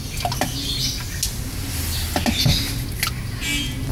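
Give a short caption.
Plastic ladle scooping jelly topping from plastic tubs into a plastic cup: scattered light clicks and taps of plastic on plastic at an uneven pace, over a faint low hum.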